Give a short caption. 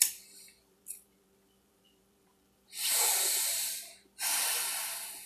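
A man breathing out hard through the mouth after a sip of hot cinnamon whiskey. Two shorter, softer breaths come with a sharp click between them.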